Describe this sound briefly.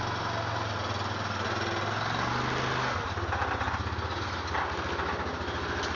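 Yamaha Rhino UTV's single-cylinder engine running under load while pushing snow with a front plow blade, its pitch rising and falling repeatedly as the throttle is worked.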